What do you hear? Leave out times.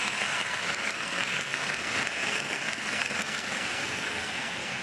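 HO-scale model trains running on the layout's track, a steady rolling and mechanical noise from wheels and motors.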